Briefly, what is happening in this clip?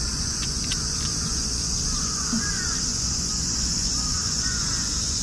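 Outdoor ambience: birds calling over and over in short sweeping calls, over a steady high hiss and a constant low rumble.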